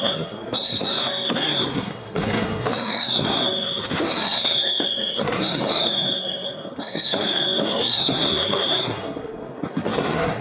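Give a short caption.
Fireworks going off. Dense banging and crackling bursts come first.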